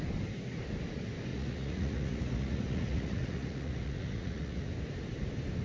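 Wind buffeting the microphone as a steady low rumble, with the wash of surf behind it.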